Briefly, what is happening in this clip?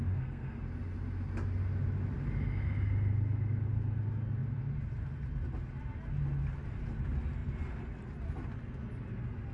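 Mercedes-Benz O500U city bus's OM936LA Bluetec 6 inline-six diesel, heard from inside the bus while it drives along.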